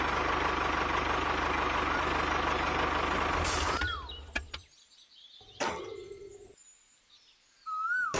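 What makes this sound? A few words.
tractor engine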